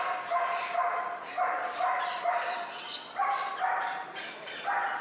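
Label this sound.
animal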